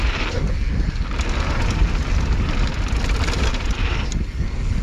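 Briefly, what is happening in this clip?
Mountain bike rolling fast down a dirt and gravel trail, heard from a handlebar-mounted camera: a steady low wind rumble on the microphone over tyre noise, with frequent clicks and rattles from the bike.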